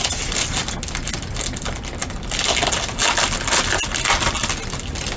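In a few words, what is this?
plastic bag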